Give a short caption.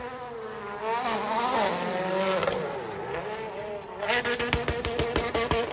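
A drift car's engine revving hard, its pitch swinging up and down with the throttle, with tyres squealing as it slides.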